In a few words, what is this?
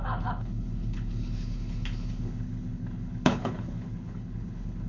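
laughter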